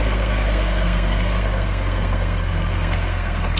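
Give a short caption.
Backhoe loader's diesel engine running steadily at low revs as the machine drives away, growing slightly fainter.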